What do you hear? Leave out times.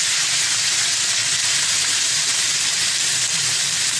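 Hot oil sizzling steadily in a kadai of browned onions and ginger-garlic paste, with red chilli powder just added; the watery paste keeps the oil spitting hard.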